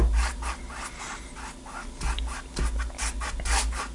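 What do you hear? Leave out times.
Stiff angular paintbrush scrubbing acrylic paint across a stretched canvas, the bristles rasping in runs of quick back-and-forth strokes with short pauses between them, as the meadow paint is smoothed and blended.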